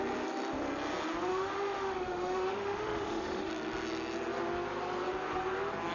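Historic sports-racing cars, Jaguar E-types among them, driving past one after another through a corner on a wet track. Their engine notes rise as they accelerate away and fall between cars.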